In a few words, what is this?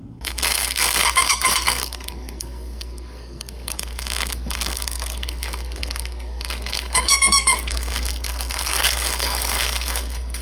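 squeaky toy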